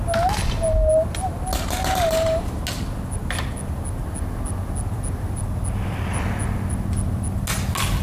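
Paintball markers firing. There are a few scattered shots at first, then rapid strings of shots from about seven and a half seconds in.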